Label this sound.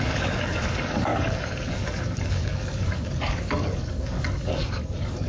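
cooking pot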